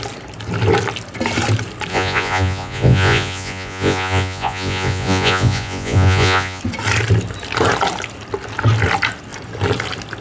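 Mutton pieces being mixed with yogurt and ground masala paste in a bowl: a run of irregular wet stirring strokes, a couple or so a second.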